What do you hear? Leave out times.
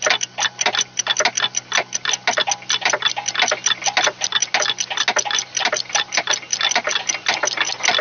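Many clocks ticking together.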